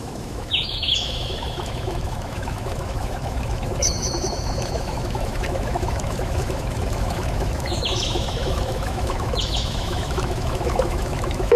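Damascus steel folding knife handled in the hands: a few short, high metallic pings at intervals, then a louder click with a brief ring near the end as the blade is opened, over a steady background hiss.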